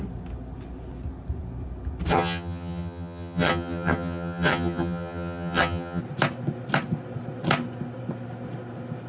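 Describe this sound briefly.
A kitchen knife chopping on a cutting board.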